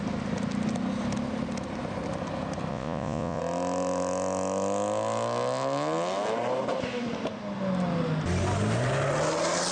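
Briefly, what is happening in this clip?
Mazda RX-7 rotary engines revving hard and accelerating away, one car after another, the pitch sweeping up and falling back many times.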